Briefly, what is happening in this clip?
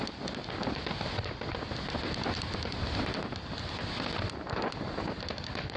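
Aerial fireworks shells launching and bursting one after another, a dense run of sharp bangs and crackles with no let-up.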